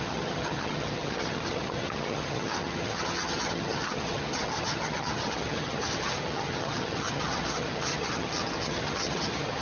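A pencil scratching on drawing paper in quick sketching strokes. The strokes are sparse at first and come in frequent short runs from about three seconds in.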